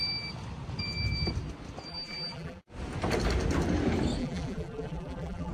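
A vehicle's reversing alarm beeping three times, about once a second, each beep a steady high tone, over a low rumble. After a brief break the rumble comes back louder.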